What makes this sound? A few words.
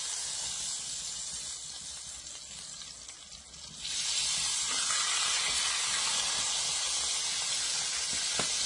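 frying steak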